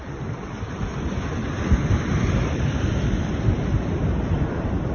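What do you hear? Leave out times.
Ocean surf breaking and washing, with wind buffeting the microphone.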